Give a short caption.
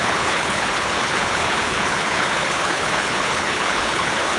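Heavy rain falling steadily on foliage and a flooded paved yard.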